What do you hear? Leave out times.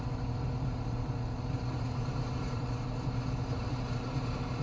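Central Machinery benchtop drill press running steadily, its bit drilling a hole through a metal washer.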